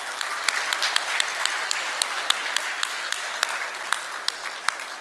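Audience applause with one person's hand claps loud and close in front, about four claps a second, slowing slightly; the applause fades away near the end.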